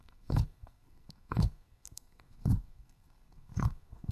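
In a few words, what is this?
slime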